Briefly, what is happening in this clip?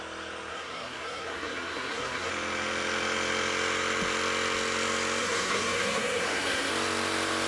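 Mini bike's small engine running flat out with its governor disconnected, approaching and growing steadily louder.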